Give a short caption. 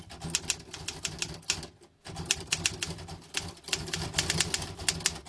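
Typing on a 1950s Royal HH manual typewriter: quick runs of sharp clacks as the typebars strike the platen.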